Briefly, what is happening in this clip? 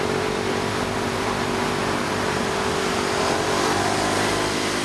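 Steady city traffic noise.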